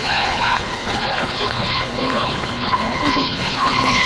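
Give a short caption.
Softball players calling out and chattering from the field and dugouts, overlapping distant voices.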